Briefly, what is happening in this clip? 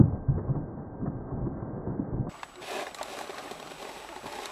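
Snow crunching and scraping as plastic toy trucks are dragged and pushed through it, with small knocks and bumps.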